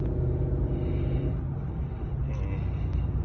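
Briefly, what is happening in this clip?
Car engine heard from inside the cabin, running steadily at low revs.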